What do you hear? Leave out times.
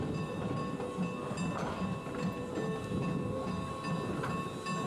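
Strasburg Rail Road passenger coaches rolling slowly past, with a steady rumble, scattered clicks of the wheels on the track, a thin steady high whine and a hiss of steam.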